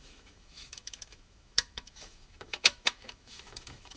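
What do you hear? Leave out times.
Hand tools being worked on the engine: runs of rapid clicking.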